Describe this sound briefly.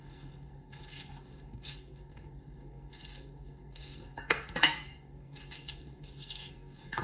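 Kitchen knife cutting a raw onion into chunks on a plastic cutting board: irregular crisp cuts and knocks of the blade on the board.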